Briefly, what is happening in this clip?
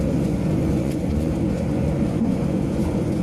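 Handheld butane blowtorch flame burning steadily with a rushing hiss and low rumble as it sears the skin of a raw chicken.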